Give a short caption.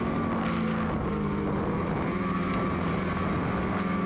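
Polaris Switchback Assault 850 snowmobile's two-stroke engine running under way, mostly at a steady pitch.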